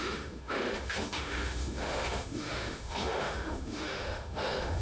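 A man breathing hard and fast, winded from exercise: quick, evenly paced breaths, about one every two-thirds of a second. A short sharp click comes right at the start.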